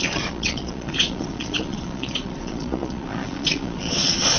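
Close-miked wet, squishy chewing and mouth clicks of someone eating soft roasted sweet potato. Near the end there is a louder, crackly stretch as another piece goes into the mouth.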